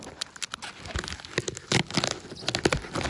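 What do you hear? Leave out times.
Packaging being handled and opened.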